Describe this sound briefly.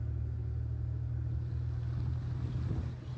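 A car heard from inside the cabin as it drives on a snow-covered road.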